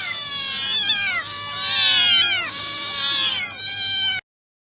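Several domestic cats meowing over one another in many overlapping, rising and falling calls. The sound cuts off abruptly a little over four seconds in.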